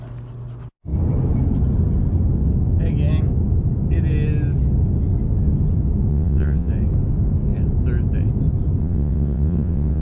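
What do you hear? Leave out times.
Steady, loud low rumble of road and engine noise inside a moving pickup truck's cab.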